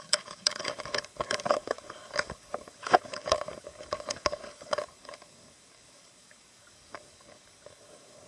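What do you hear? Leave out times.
Muffled clicking and rattling picked up through an underwater camera's housing.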